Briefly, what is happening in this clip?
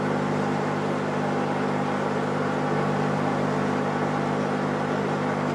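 Steady electric hum of running aquarium equipment.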